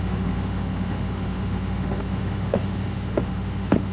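Steady low hum and faint hiss of an old film soundtrack, with a few faint clicks in the second half.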